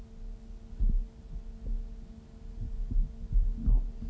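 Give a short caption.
Steady electrical hum with irregular low thumps and rumble underneath.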